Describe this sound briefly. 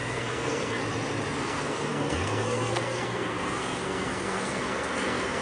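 Several school bus engines running hard as the buses race around a figure-eight track, a dense, continuous engine noise whose low note shifts up and down as individual buses accelerate and pass.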